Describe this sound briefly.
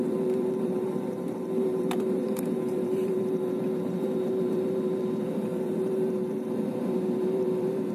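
Jet airliner's engines at idle while taxiing, heard from inside the passenger cabin as a steady drone with two steady hum notes that do not change in pitch.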